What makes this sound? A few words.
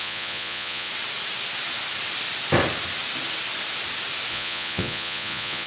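sizzling meat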